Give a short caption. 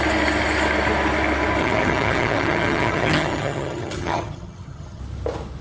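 Small Chinese bench lathe running with its spindle turning but no cut being taken, as the drill is wound back out of the cast aluminium.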